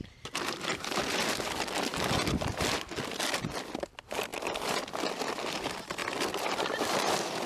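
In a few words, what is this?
feed sacks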